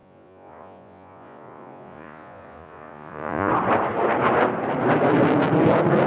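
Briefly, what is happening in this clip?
The F/A-18C Hornet's twin General Electric F404 jet engines roar overhead.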